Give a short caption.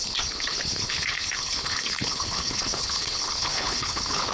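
Steady, high-pitched chorus of insects, with scattered clicks and knocks throughout.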